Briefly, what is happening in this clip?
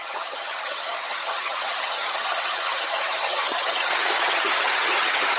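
Shallow mountain stream running over rocks.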